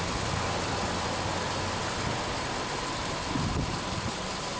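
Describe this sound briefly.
Subaru Legacy 2.5i's EJ25 flat-four engine idling.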